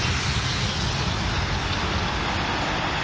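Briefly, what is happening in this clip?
Twin Rolls-Royce Avon turbojets of an English Electric Lightning running as the jet taxis away: a loud high-pitched whine with steady ringing tones.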